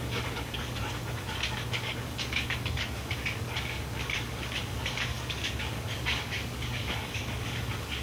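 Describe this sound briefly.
A dog panting in quick, even breaths, over a steady low hum.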